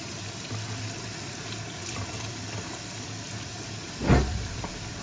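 Kitchen tap running steadily into a stainless steel sink, water splashing over lamb tripe in a colander. A single louder splash or knock about four seconds in.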